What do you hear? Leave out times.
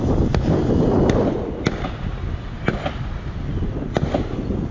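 Distant New Year's fireworks going off: many sharp bangs and cracks at irregular intervals over a constant low rumble.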